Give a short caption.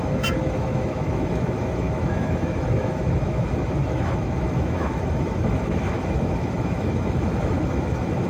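Steady road and engine rumble heard from inside a moving vehicle's cabin at highway speed.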